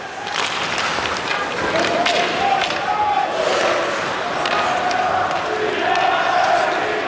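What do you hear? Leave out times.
Arena sound of a live ice hockey game: a steady din of crowd voices, broken by sharp clacks of sticks and puck and a couple of heavier thuds against the boards.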